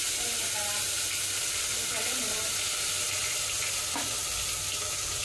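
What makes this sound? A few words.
frying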